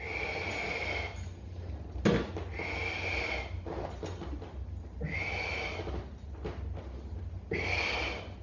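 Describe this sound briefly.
A man breathing hard from physical exertion.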